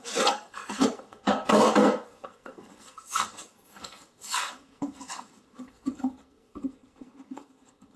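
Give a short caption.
A paper air filter element and its plastic air filter housing being handled and seated: irregular rubbing, scraping and knocks.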